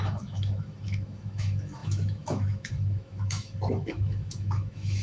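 Metal spoon clinking and scraping in a glass bowl of cornflakes and milk, with scattered short clicks, over a low hum that pulses about two or three times a second.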